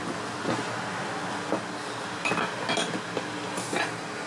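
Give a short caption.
Metal clinks and knocks from the cast end cover and finned housing of a 0.75 kW water-pump motor being fitted back together by hand. The knocks are irregular.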